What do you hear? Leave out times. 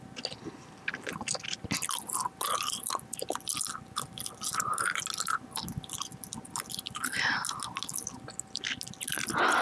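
Close-miked gum chewing: wet smacks and lip clicks from a mouth working a piece of gum, coming in irregular runs.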